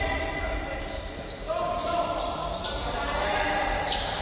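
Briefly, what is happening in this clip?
Basketball being dribbled and bounced on a hardwood court, with players' voices calling out, echoing in a large gym.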